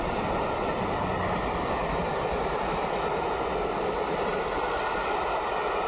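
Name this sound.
steam train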